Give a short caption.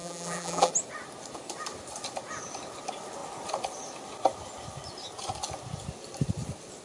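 Small songbirds at a feeder: a few short, faint high chips and scattered light taps and clicks.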